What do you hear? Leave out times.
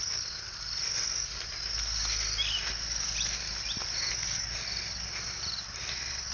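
Field insects chirring steadily in high-pitched, pulsing trills, over a low rumble.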